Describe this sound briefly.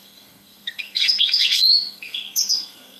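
European goldfinch singing: a fast, unbroken run of high twittering, trilled and sweeping notes.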